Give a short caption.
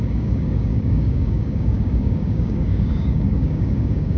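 Steady low rumble of a jet airliner's cabin on its landing approach.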